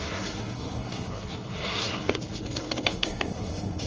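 Young puppies moving about, their paws and claws pattering and scrabbling on the floor, with a few light clicks between about two and three and a half seconds in.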